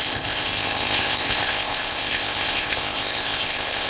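Butter and brown sugar sizzling steadily in a pan as they melt together into toffee, stirred with a silicone spatula.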